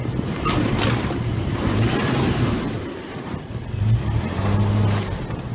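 SUV engines revving in uneven surges as a stuck Toyota FJ Cruiser is towed out of deep snow on a recovery rope, with a rush of tyres spinning in the snow around the middle. Two sharp clicks come about half a second in.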